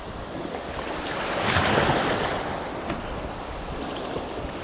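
Sea surf washing in: one wave surges up to a peak about two seconds in and falls away, with wind buffeting the microphone.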